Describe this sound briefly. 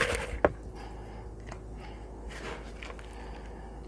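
Hands dredging raw quail in flour.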